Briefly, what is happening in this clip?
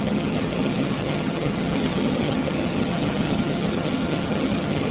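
Heavy drilling rig engine running steadily: a loud, even drone with no changes.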